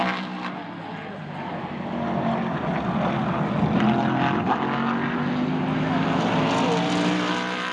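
Whelen Modified race car's V8 engine running at low speed, its pitch rising and falling with the throttle.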